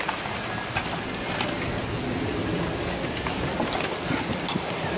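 Mountain bikes riding past on a dirt course: a steady hiss with scattered sharp clicks and rattles.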